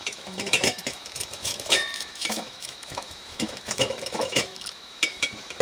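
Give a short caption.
A metal rolling pizza cutter scraping and knocking against a stainless pizza-grill pan and aluminium foil as a pizza is sliced, making an irregular run of clinks and scrapes.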